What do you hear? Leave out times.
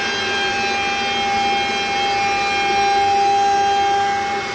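CNC router spindle whining steadily as its bit routes grooves into a wooden door panel.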